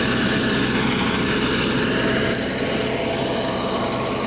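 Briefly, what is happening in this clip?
Massey Ferguson 241 tractor's three-cylinder diesel engine running steadily while hauling a heavy load.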